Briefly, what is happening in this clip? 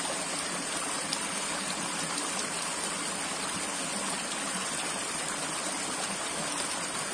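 Steady rushing of a stream: a dense, even wash of water noise with a high hiss on top.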